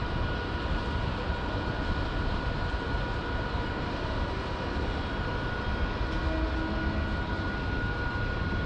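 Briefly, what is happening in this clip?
Mumbai suburban electric local train running past along the platform: a steady rumble of the moving coaches, with a steady high whine over it.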